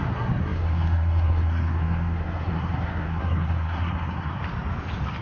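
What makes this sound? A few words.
machine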